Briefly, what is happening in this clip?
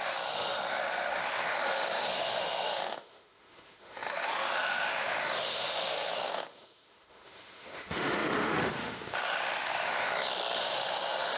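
Battery-powered tea-harvesting machine, a hedge-trimmer-type cutter, running steadily with a constant whine as it shears tea bushes.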